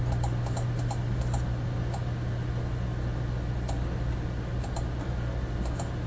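Computer mouse clicking: short sharp clicks, some single and some in quick pairs, at irregular intervals, over a steady low hum.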